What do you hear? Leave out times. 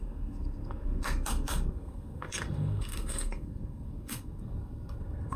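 Scattered light clicks, clinks and taps of small metal fittings and flat-pack hanger parts being handled and fitted together on a tile floor, with a few brief plastic-bag rustles.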